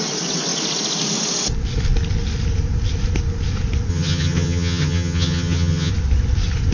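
Honey bees buzzing around an open hive frame for about two seconds, then an abrupt change to a steady low rumble of wind on a moving camera's microphone, with scattered light ticks.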